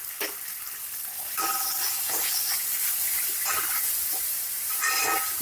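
Spatula scraping and clinking against a steel pan, stirring spices into a tomato masala that sizzles softly in the oil underneath. The strokes come every second or so, with a busier run of scrapes near the end.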